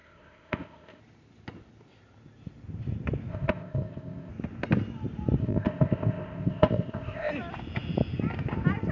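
A basketball bouncing on an asphalt court: a few separate sharp bounces at first, then from about two and a half seconds in, wind rumbling on the microphone over more bounces. A voice comes in near the end.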